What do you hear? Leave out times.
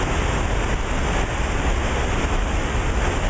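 Steady rushing water from a power dam's outflow on a creek, a loud, unbroken roar with a heavy low rumble.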